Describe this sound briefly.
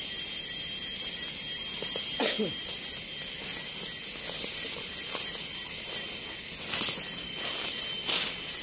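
Steady high-pitched chorus of forest insects.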